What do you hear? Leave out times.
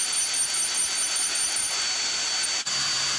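Large corded electric drill boring into the steel crankshaft end of a Wisconsin VH4D engine.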